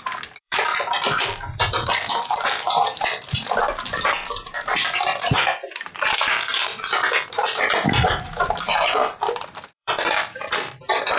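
Clear plastic toy packaging crinkling and crackling as it is handled and pulled apart: a dense stream of sharp crackles, pausing briefly about half a second in and again about nine and a half seconds in.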